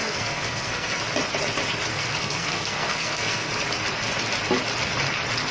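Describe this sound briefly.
Thin tomato gravy simmering in a pan: a faint, steady bubbling crackle, with a few soft clicks as besan tikkis are set into it by hand.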